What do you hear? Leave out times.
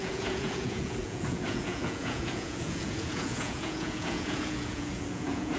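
Kintetsu 2800-series electric train, coupled to a 1233-series set, pulling into the station.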